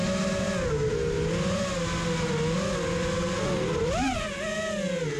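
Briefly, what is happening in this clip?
5-inch FPV quadcopter's brushless motors and props whining, the pitch climbing and falling as the throttle changes.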